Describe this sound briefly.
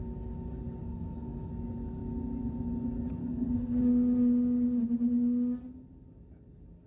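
Airliner cabin noise while taxiing: a steady low rumble and hum.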